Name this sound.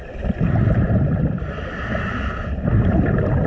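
underwater noise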